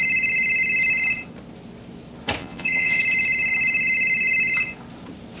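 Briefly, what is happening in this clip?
Telephone ringing.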